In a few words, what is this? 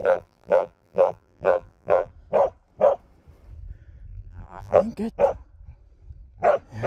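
dog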